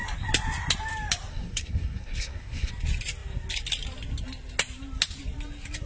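Scallop shells clicking and clacking as they are pried open with small knives and tossed onto the pile. The sharp clicks come irregularly, several a second at times, over a low rumble.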